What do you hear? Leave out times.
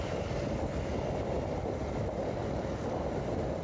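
Riding a motorbike along an open road: a steady, loud rush of wind and engine noise.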